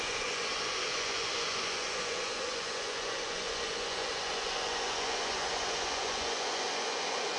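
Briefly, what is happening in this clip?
Steady rush of air from an electric blower aimed at a loose long-sleeved t-shirt, with the fabric fluttering in the airflow. The sound holds even and unbroken throughout.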